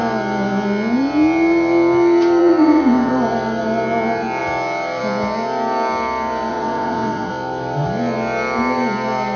Le Village, Brénaz, France - 2019-05-25 raga de la nuit
raga de la nuit, avec mohan shyam
25 May, 22:15